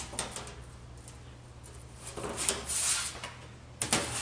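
A thin aluminum sheet panel flexing and scraping as it is handled and slid into the rolls of a slip roller. A few sharp clicks come first, then a longer rising scrape in the middle, and a loud sharp rattle near the end.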